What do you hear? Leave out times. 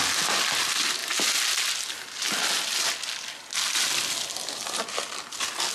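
Plastic bubble wrap crinkling and rustling in irregular bursts as it is pulled from a drawstring pouch and unwrapped from a camera lens.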